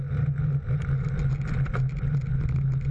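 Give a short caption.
Steady wind and road noise on a camera mounted on a racing bicycle riding at speed, a constant low hum and rushing with no break.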